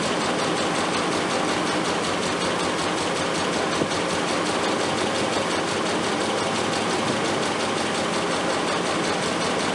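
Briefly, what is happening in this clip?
Triumph Spitfire four-cylinder engine idling steadily on twin SU carburettors during mixture tuning, the jets just set a flat richer because the mixture was running too weak.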